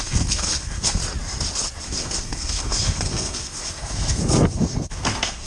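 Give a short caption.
Hoofbeats of a horse moving at speed over soft, wet turf, heard from the saddle, with wind rumbling on the microphone.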